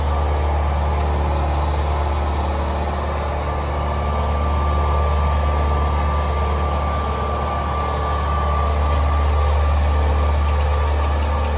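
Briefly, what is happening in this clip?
A steady low machine hum, like a motor or pump running.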